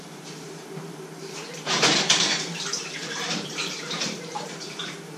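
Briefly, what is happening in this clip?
Pots, pans and utensils clattering at a stove and sink.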